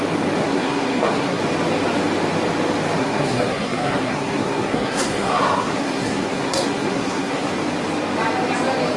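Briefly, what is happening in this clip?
Steady room noise with faint voices in the background and three light clinks spread through.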